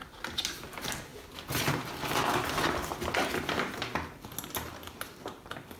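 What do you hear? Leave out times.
Rustling and scraping of an Ortlieb seat pack's waterproof fabric and nylon straps being handled under a bicycle saddle, with scattered small clicks.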